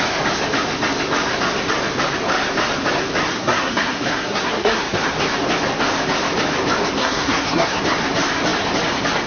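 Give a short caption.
Steady running noise of a steam-hauled passenger train heard from one of its carriages, wheels on the rails.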